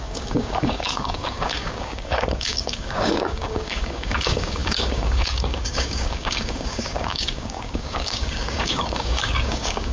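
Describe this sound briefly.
Close-up eating sounds of a person chewing a mouthful of rice and curry eaten by hand.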